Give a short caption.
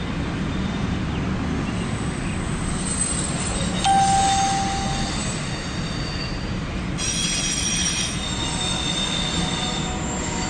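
CSX double-stack intermodal freight train rolling past with a steady low rumble. High-pitched wheel squeals come and go several times as the cars pass.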